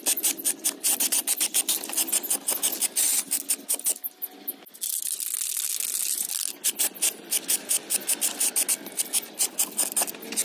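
Aerosol spray-paint can in use: a rapid run of short, sharp pulses, with one steady hiss of spray lasting about a second and a half, about four and a half seconds in.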